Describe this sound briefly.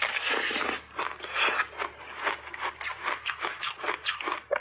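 Crunchy berry-flavoured block ice bitten and chewed close to a lapel microphone: a dense run of sharp cracks and crunches as the ice breaks between the teeth.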